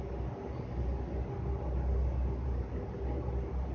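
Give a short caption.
Steady low mechanical rumble and hum with a few constant tones, unchanging throughout.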